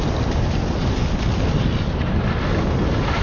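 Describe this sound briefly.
Wind noise on a GoPro action camera's microphone during a fast ski descent, mixed with skis scraping over packed snow.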